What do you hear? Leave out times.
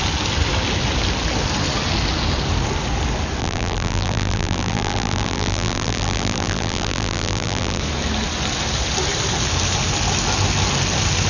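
Fountain jets splashing into their basin, a steady rushing hiss, with car traffic passing on a cobbled street.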